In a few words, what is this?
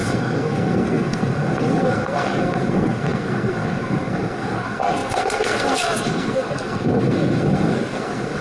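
tennis ball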